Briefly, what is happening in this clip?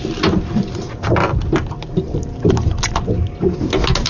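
Scattered knocks and taps on a boat's fiberglass deck as a gag grouper is handled and shifted.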